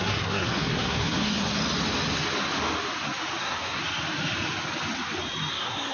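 Road traffic noise: a motor vehicle's engine hum that fades about three seconds in, over a steady hiss of traffic.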